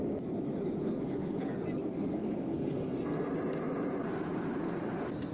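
Loud, steady rush of a jet airliner's engines and airflow heard from inside the cabin during the climb after takeoff. The sound turns duller about three seconds in.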